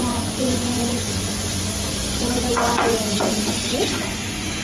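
Kitchen tap running steadily, water pouring into a rubber glove and splashing into a stainless steel sink. A couple of short vocal sounds come through about three seconds in.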